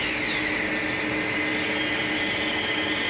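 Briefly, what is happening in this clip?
Arrow CNC lathe running a machining cycle: a steady mechanical whine with several high tones.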